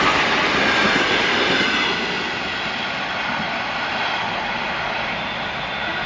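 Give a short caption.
ED4M electric multiple unit running along the track. Its noise builds as it approaches.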